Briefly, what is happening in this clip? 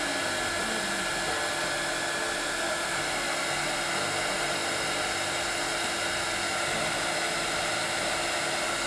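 Small 300-watt heat gun blowing steadily, a rushing air noise with a steady fan whine, while it dries a wet-applied vinyl sticker on an acrylic plate.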